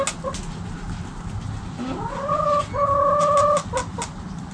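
A chicken calling: a held call ends just after the start, then about one and a half seconds in another rises and holds a steady pitch for over a second, with a brief break, followed by two short notes. Light ticks of chickens scratching and pecking in dry dirt come now and then.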